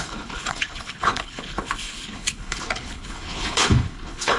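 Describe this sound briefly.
Hand tools clicking and clacking against a plastic coolant pipe and the surrounding engine parts as it is worked loose with pliers.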